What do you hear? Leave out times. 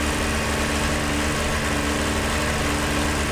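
Kubota B7100 tractor's 16 hp three-cylinder diesel running.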